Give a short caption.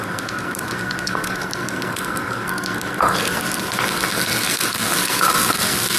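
Cumin seeds sizzling in hot oil in a frying pan, with scattered clicks and taps as a wooden spatula stirs them.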